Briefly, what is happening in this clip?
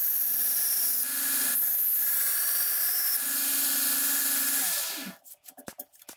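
Belt grinder running while an S35VN stainless steel knife blade is ground against the belt, a steady machine sound with a hissing grind.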